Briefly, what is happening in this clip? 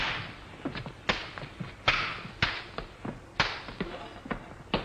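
Hard shoes stamping and scuffing on a floor.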